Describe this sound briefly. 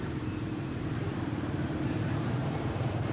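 A steady low rumble of outdoor background noise with indistinct voices, and a few faint short high chirps.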